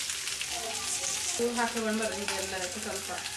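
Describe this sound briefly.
Pieces of pathrode (colocasia leaf rolls) sizzling and crackling steadily in coconut oil on a hot tawa.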